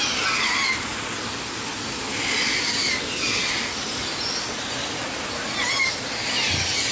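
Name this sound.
parrot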